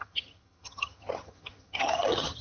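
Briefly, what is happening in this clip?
Close-miked chewing of crunchy snacks, with many sharp, irregular crunches.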